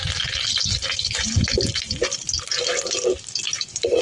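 Whole spices (panch phoron, bay leaf and dried red chilli) sizzling in hot oil in a metal kadai, stirred with a spatula that clicks and scrapes against the pan. There is a low thump right at the start.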